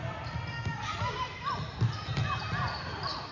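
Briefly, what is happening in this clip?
A basketball dribbled and bouncing on a hardwood gym floor during a game, with scattered impacts and indistinct voices of players and spectators echoing in the large hall.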